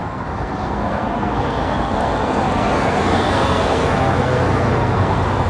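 Street traffic with a motor vehicle driving past close by. Its low engine hum builds gradually and is loudest near the end.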